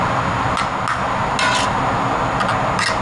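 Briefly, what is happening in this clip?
A spoon clinking and scraping against the pan and plate as thick chilli-egg sauce is spooned over a cooked mud crab: about a dozen irregular clinks.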